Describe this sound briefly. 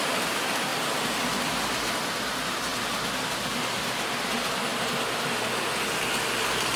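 Standard gauge tinplate electric toy train running on three-rail metal track.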